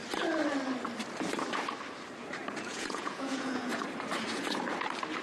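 Tennis ball struck back and forth by racquets in a baseline rally on a clay court: sharp hits, the loudest coming about every one and a half seconds, with smaller clicks between.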